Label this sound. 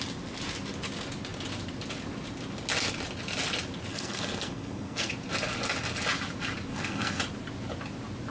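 plastic wrapping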